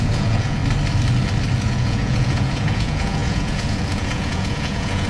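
Stick arc welding on a truck brake drum: the electrode arc crackles and sizzles without a break, over a steady low hum.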